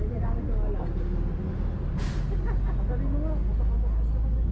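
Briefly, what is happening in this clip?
Street noise: a steady low rumble under voices talking.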